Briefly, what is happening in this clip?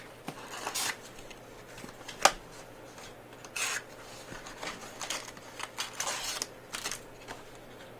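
Cardboard of a Panini Prizm basketball blaster box being opened and its foil-wrapped card packs slid out and set down: quiet scattered rustling and scraping with a few sharp clicks.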